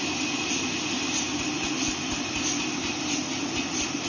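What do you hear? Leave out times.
Horizontal band sawmill running and cutting lengthwise through a neem log: a steady, loud machine noise with a high ring from the band blade in the wood.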